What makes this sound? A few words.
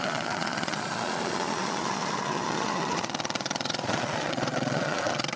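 lawn tractor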